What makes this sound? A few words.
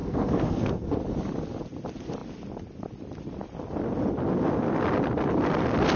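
wind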